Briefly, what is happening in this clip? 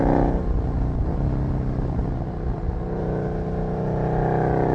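Husqvarna Nuda 900's parallel-twin engine pulling up a twisty mountain pass, heard raw from on the bike.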